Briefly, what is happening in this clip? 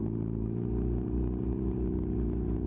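Honda CB650R's inline-four engine running at low road speed on a rough track.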